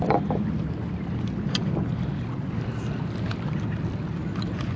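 Steady low drone of a boat engine running out on the water, with a few short sharp clicks.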